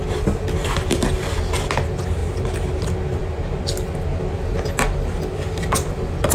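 A metal spoon clicking and scraping against a plastic takeout tray during a meal, in scattered single taps. The clicks come faster and louder near the end as a plastic soup container is handled.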